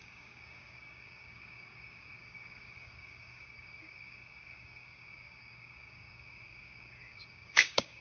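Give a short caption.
Steady chirring of crickets or other night insects.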